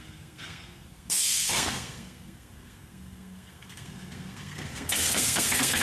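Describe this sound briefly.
Automated fence bridge nailer running.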